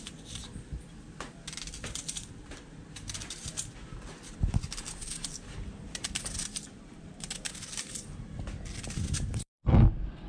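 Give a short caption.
Knife slicing through a whole onion held in the hand, cutting it into rings: a run of short, crisp cutting sounds.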